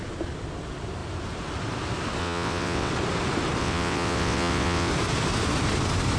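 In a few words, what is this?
water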